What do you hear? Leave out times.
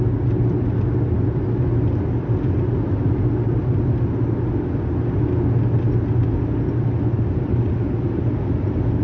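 Car driving along a road, heard from inside the cabin: a steady low rumble of road and engine noise.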